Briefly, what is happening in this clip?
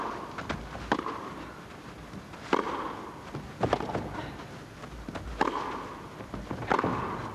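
A tennis rally.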